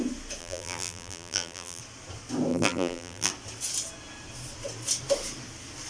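A cleaning cloth rubbing over the front panel and control knobs of a gas cooker, with scattered light clicks and knocks of the knobs and metal. There is one louder scuffing rub about two and a half seconds in.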